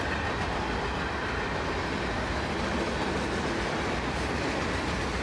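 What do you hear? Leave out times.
Freight train cars rolling past on the track: a steady, loud noise of steel wheels on rail.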